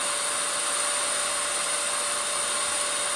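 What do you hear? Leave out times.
Vax Platinum Power Max carpet washer switched on with its pre-treatment wand fitted.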